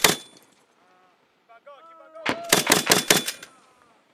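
Mark 19 40mm automatic grenade launcher firing short bursts: the last two shots of one burst right at the start, then a burst of about six shots about two and a half seconds in, at roughly five rounds a second.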